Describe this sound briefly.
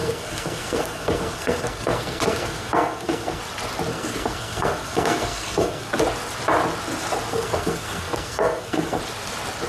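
Bottle gourd pieces with tomato, shallots and garlic sizzling in oil in a pan while being stirred, with irregular clicks and scrapes of the utensil against the pan.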